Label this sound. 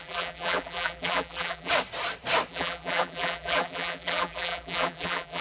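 hand saw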